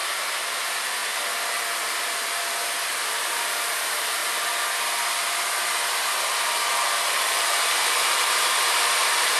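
A Perfect Score automatic bread scoring machine running, with its motors driving the plastic conveyor belt and the belt-driven rotary scoring blades. It makes a steady, noisy whir that grows slightly louder after the middle.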